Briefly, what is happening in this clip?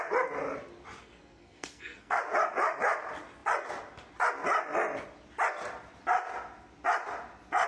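German shepherd barking aggressively in repeated volleys of several quick barks with short pauses between, guarding its home.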